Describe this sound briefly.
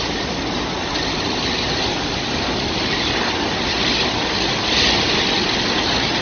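Steady noise of a ferry under way: its engine running under the rush of water past the hull.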